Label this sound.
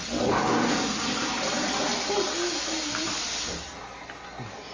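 running water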